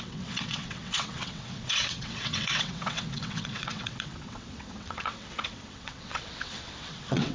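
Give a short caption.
Irregular small plastic and metal clicks and rattles from a Parkside electric nailer-stapler being worked by hand, its magazine not closing over a strip of brad nails that has jammed inside.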